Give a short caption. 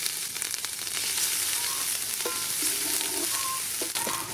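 Pounded kroeung curry paste frying in hot soybean oil in an aluminium pot, with a steady sizzle as it is stirred with a wooden ladle.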